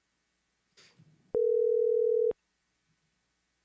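A brief faint click, then a single steady telephone tone lasting about a second that cuts off sharply, from a phone line being brought onto the courtroom speaker.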